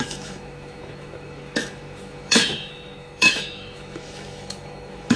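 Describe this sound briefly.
Tableware clinking and knocking while eating.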